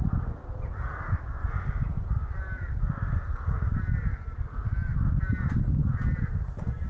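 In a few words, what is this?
crow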